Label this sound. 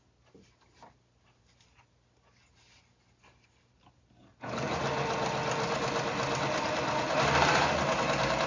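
sewing machine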